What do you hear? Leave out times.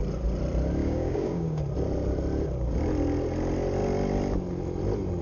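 Kawasaki KLX110 pit bike's small single-cylinder four-stroke engine revving as it is ridden, its pitch climbing again and again as the throttle is opened and dropping back at each shift or easing off, heard close up from the handlebars.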